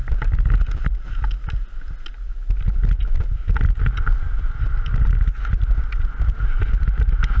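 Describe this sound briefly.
Wind buffeting and rumbling on an action camera's microphone during a fast ski run through deep powder, with irregular thumps as the skis cut through the snow.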